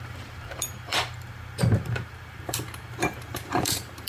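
About six sharp, irregular clicks and clinks of metal leather-tooling tools knocking against a granite countertop, the loudest about a second in.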